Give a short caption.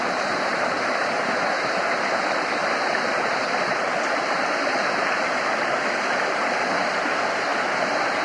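A small mountain stream rushing over rocks in a steady, unbroken wash of white water.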